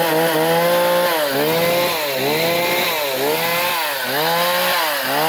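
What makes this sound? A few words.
chainsaw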